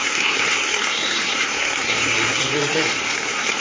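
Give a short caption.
Small motor of a miniature model tractor running steadily with a continuous mechanical whine. Now and then it rises briefly in pitch as it speeds up.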